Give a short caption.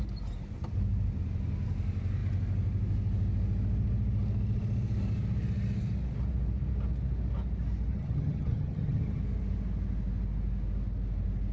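Volkswagen Kombi van's engine running steadily as it drives through city traffic, heard from inside the cab.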